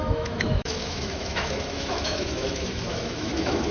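Busy buffet dining-room ambience: a steady murmur of voices and light tableware clatter, with the hiss and sizzle of eggs frying in pans on portable gas burners. It starts abruptly about a second in.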